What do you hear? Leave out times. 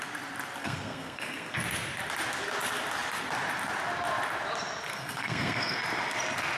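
Table tennis balls clicking irregularly off bats and tables from several matches at once, over a general hubbub of voices in a large hall. A few short high squeaks sound now and then.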